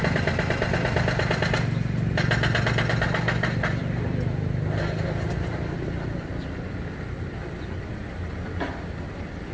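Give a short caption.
A motor vehicle engine running close by.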